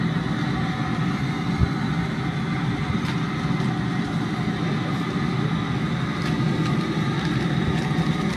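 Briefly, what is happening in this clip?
Propane-fired LOCO 90-quart seafood boiler running with a steady, even rushing noise, its burner going under a pot at a hard rolling boil.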